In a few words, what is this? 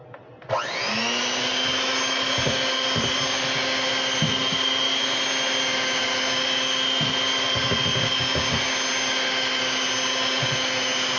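hand mixer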